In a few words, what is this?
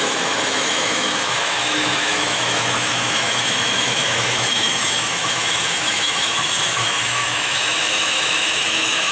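circular saw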